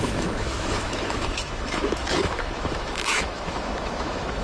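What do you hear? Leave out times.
Steady wind rumble on the microphone over the wash of surf.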